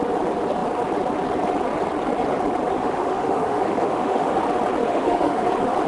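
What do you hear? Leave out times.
A car driving at a steady speed on a tarmac road: a continuous rumble of engine and tyre noise with a steady hum running through it.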